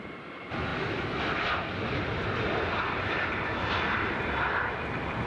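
Jet aircraft engines running, quieter at first and then jumping suddenly to a loud, steady rushing noise about half a second in.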